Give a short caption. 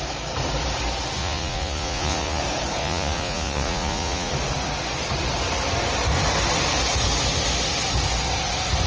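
Carpet-cleaning extraction through a Rotovac Bonzer wand.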